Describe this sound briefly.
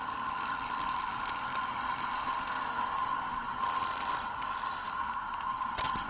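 Racing buggy's engine running hard and steady, heard from an onboard camera, with scattered sharp clicks of stones and grit striking the car.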